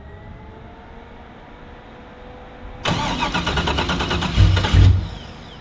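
The LS V8 in a swapped Chevrolet S10 pickup being started: the starter cranks with rapid even pulses for about a second and a half, then the engine fires with two loud low blasts about five seconds in.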